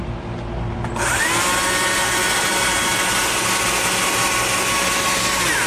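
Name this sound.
chainsaw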